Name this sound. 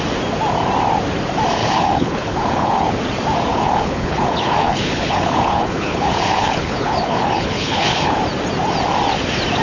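animal call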